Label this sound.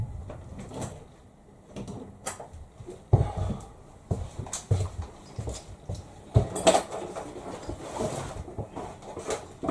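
cordless drill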